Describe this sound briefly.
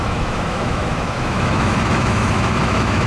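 Vehicle engines idling steadily.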